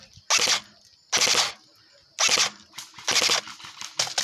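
Airsoft gun fired in short full-auto bursts: about five bursts of a third of a second each, roughly one a second. They are followed near the end by a rapid scatter of small clicks.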